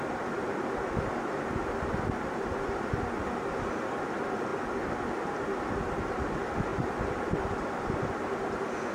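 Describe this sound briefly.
Steady background hum and hiss of room noise.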